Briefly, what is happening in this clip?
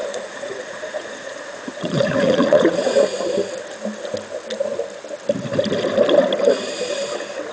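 Scuba diver breathing through a regulator underwater.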